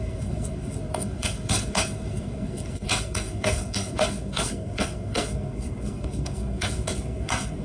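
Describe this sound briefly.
Hands patting and slapping a bean-filled ball of corn masa to flatten it into an oval huarache. The slaps are sharp and come at irregular intervals, often two or three in quick succession.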